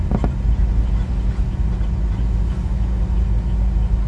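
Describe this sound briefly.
Car driving slowly, engine and tyre rumble heard from inside, with a steady low hum.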